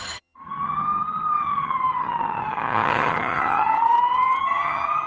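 A siren wailing, its pitch rising and falling slowly, with a burst of hiss about two and a half seconds in. It starts after a brief gap and cuts off suddenly near the end.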